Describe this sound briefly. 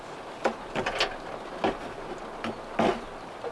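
Scattered light knocks and clicks at irregular intervals over a steady soft hiss, a few of them sharper and briefly ringing.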